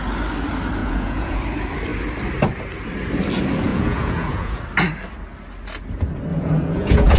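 Traffic noise from the street, then knocks and clunks as the camper van's sliding side door is handled, ending in a loud thump near the end, after which the street noise drops away.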